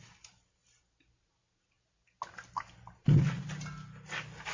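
A stainless steel bowl of raw chicken wings in soy-sauce and honey marinade handled by hand: a couple of faint ticks, then one sharp knock against the bowl a little past three seconds in, followed by soft wet sounds of the wings and marinade shifting.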